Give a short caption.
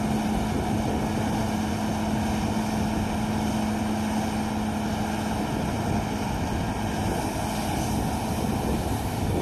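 Heavy diesel engines of a Komatsu PC1250 hydraulic excavator and a Komatsu HD465 dump truck running under work while the excavator loads the truck.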